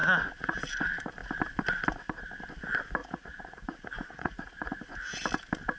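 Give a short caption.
Mountain bike rolling over a dirt and gravel trail: tyres crunching and the bike rattling with many small knocks over the bumps, over a steady high buzz.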